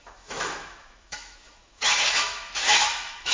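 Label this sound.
trowel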